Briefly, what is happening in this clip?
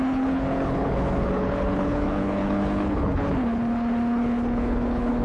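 Race car's engine heard from inside the stripped, caged cabin on track.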